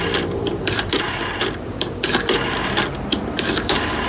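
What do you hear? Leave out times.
Rotary telephone being dialled: the dial is wound and let go several times, ticking as it spins back.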